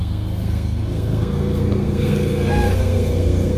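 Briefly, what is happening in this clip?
A steady, low engine hum, like a motor vehicle idling.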